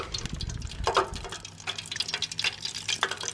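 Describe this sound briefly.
Battered bluegill deep-frying in a pot of oil on a camp stove.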